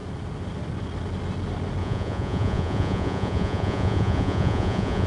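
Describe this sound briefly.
Ship's engine running with water rushing in its wake: a steady low rumble that grows gradually louder.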